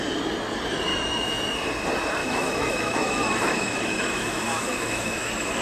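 A New York City subway train rolling past along an underground platform, its cars rumbling steadily over the rails. A steady high squeal comes in about half a second in and holds, dipping slightly in pitch soon after.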